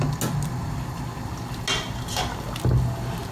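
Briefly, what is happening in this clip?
A metal ladle scooping vegetable soup from a copper pot and pouring it into soup bowls.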